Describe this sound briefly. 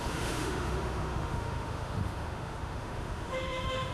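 Road traffic on a town street with a steady low rumble of vehicles.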